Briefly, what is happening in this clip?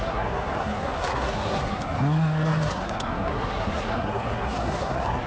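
Steady rush of wind and water noise around a wading angler.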